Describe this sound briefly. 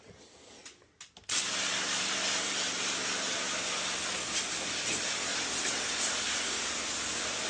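A pressure washer sprays water onto the indoor evaporator coil of a Mitsubishi ductless mini split, rinsing off dirt and cleaner.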